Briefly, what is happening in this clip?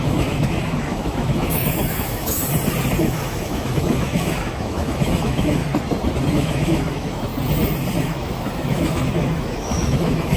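Container wagons of a freight train rolling past close by: a steady rumble of steel wheels on rail, with clatter from the bogies as the cars go by.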